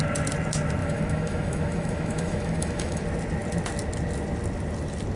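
Wood log fire crackling, with a few sharp pops, over a low steady drone.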